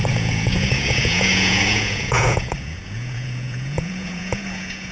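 Off-road 4x4's engine revving under load on a steep dirt climb, rising in pitch, with scattered clicks. A loud bang comes about two seconds in. The engine then drops and settles at steadier, lower revs.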